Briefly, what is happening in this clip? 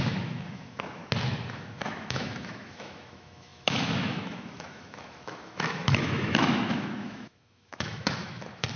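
A volleyball being struck and bouncing on a hard gym floor.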